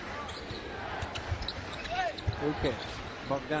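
Basketball being dribbled on a hardwood court, with a few separate thuds over the steady noise of an arena crowd.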